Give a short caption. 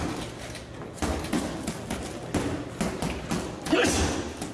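Boxing gloves punching a leather heavy bag in quick combinations.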